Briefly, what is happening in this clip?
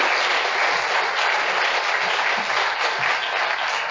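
Audience applauding.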